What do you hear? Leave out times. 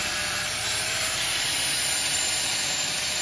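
Electric angle grinder starting up at once and running with a steady whine and hiss as its disc cuts through a motorcycle's worn drive chain, which has no master link and so has to be cut off.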